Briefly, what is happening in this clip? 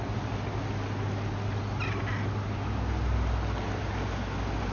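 Steady low hum of a high-speed catamaran ferry's engines carried across the water, over a wash of wind and sea noise.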